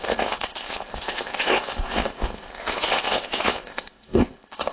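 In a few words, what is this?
cellophane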